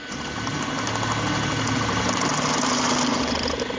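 Milling machine end mill cutting into a metal block under power feed, a steady grinding cutting noise over the spindle's hum, with chips flying. The cut grows louder toward the middle and eases near the end.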